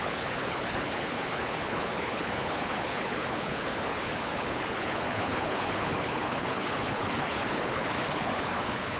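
Steady outdoor ambient rushing noise, with faint high chirps about halfway through and again near the end, and a short sharp knock right at the end.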